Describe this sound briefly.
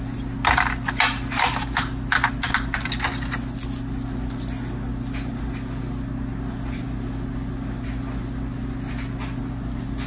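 Steel feeler gauge blades on a ring clinking against one another as they are fanned and handled.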